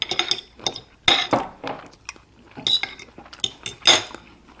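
Metal spoon and fork clinking against a dinner plate while eating: several separate sharp clinks, the loudest about four seconds in.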